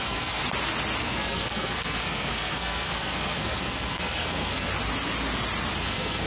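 Steady rain with a low rumble underneath, and two sharp ticks, one under a second in and one about four seconds in.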